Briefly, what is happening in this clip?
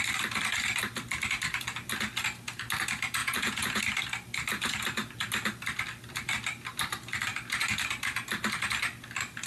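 Continuous fast typing on a 2003 first-generation Matias Tactile Pro keyboard with Alps SKBM gray switches.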